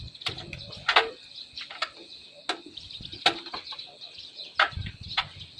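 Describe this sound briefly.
Scattered sharp clicks and knocks of tools and parts being handled on a small walking tractor's engine as it is put back together, the engine not running, over a steady high-pitched hum.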